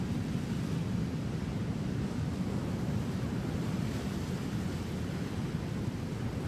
Humboldt County, CA, USA - PETROLIA BEACH, THANKSGIVING DAY 2013
roar of Pacific ocean on the beach in Petrolia, Ca
28 November, 14:57